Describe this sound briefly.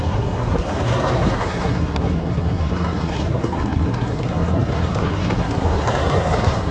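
Small waves lapping and splashing against a rocky lake shore, with wind on the microphone and a steady low hum underneath. There are a few light clicks here and there.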